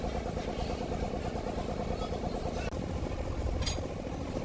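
An engine idling steadily with an even pulse, and one short, sharp metallic click a little before the end.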